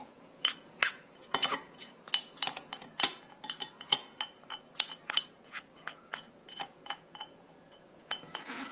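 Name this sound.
sparkling water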